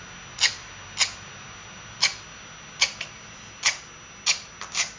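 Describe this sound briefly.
Thin wooden plank blocks clacking sharply as they are picked up and set down one by one, about fifteen separate clicks at irregular intervals.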